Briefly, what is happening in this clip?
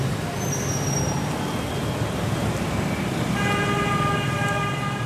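Street traffic of passing motorbikes and cars, a steady rumble and hiss of engines and tyres.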